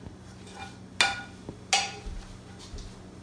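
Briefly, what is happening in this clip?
A ceramic plate and a plastic ladle being handled and set down, making sharp knocks and clinks.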